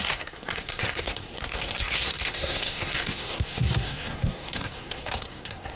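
Rustling and crinkling of paper being handled, with scattered small clicks and knocks of objects being moved about.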